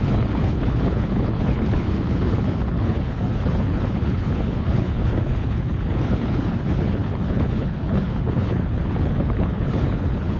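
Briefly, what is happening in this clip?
Steady wind rush on the microphone mixed with the tyre and road noise of a car driving along a street, heaviest in the low end and unchanging throughout.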